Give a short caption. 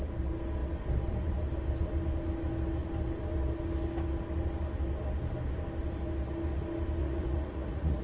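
Electric locomotive running along the line, heard inside the cab.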